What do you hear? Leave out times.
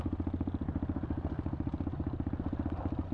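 Pitster Pro 190 FSE pit bike's single-cylinder engine running at a fairly steady pitch while ridden, with scattered short clicks and clatter over it.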